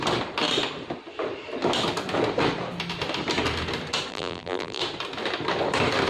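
Irregular plastic clicks and knocks from the scanner housing of an HP 2515 inkjet printer being pried up by hand as its latches give.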